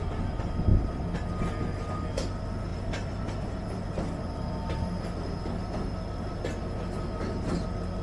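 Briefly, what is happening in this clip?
Passenger train running along the track, heard from aboard a coach.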